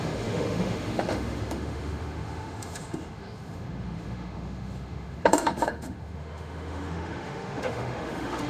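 Metal-on-metal clinks as a steel spur gear is handled and fitted onto its shaft in a rotavator's side gearbox, with a sharp cluster of clinks about halfway through, over a steady low rumble.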